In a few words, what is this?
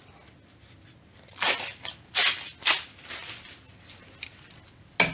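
lint roller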